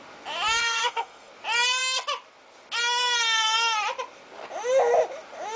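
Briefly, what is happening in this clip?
Young baby fussing and crying in about six short wails.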